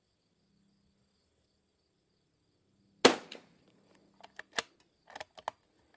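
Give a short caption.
Christensen Arms Ranger 22 bolt-action .22 rimfire rifle firing RWS R50 ammunition.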